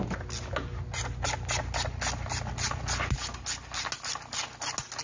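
A hose clamp on a charge-air hose being loosened with a hand screwdriver: a steady run of short, sharp clicks, about three a second, with one louder snap a little past the middle.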